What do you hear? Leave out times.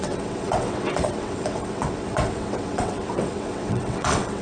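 Irregular light clicks and taps, more than a dozen scattered through.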